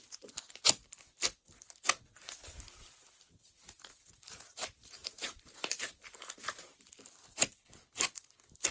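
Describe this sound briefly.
Glossy slime being stretched, folded and pressed by hand, giving off irregular sticky clicks and pops with soft crackling between them.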